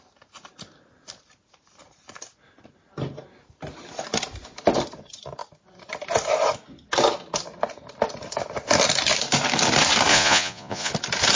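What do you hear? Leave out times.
Trading cards being handled and set down, with scattered soft clicks and taps.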